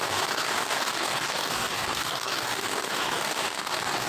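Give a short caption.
Steady rain: a dense, even patter of many drops that keeps up without letting up.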